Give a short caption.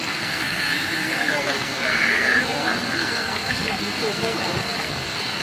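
Public fountain's cone-shaped jet splashing steadily into its round stone basin, a continuous rush of falling water, with distant voices faintly behind it.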